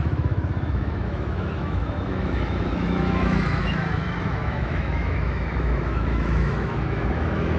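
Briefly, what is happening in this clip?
Street traffic: small motor scooters passing close by over a steady low rumble.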